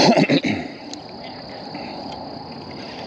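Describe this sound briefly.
Insects chirring steadily.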